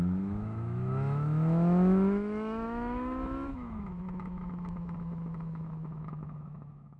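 A vehicle engine accelerating, its pitch climbing; about half a second in it drops after a gear change, then climbs again for about three seconds. It then falls back to a steady pitch and fades out near the end.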